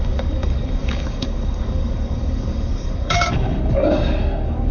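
Cookware and utensils clinking as food is handled in a small space, with a few light taps and one sharp clank a little past three seconds in, over a steady low rumble.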